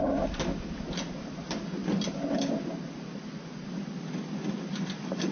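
Light clicks and taps of wiring and plastic connectors being handled inside an open furnace cabinet, scattered irregularly, over a faint steady hum.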